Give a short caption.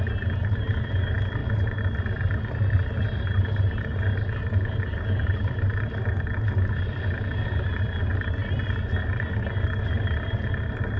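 Steady wind and tyre noise from a bicycle riding on an asphalt road, picked up by a camera mounted on the bike, mostly a low rumble that barely changes.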